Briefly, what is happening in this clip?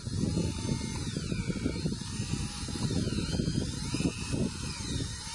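An 18-volt DeWalt cordless drill on its slowest setting turning a long soil auger into sandy soil in short up-and-down strokes, with the grinding of sand. The motor's pitch rises and falls again and again as the bit digs in and clears.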